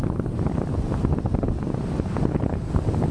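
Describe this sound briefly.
Steady wind and tyre-on-road noise of a car driving at speed on a highway, an even low noise with no engine note standing out.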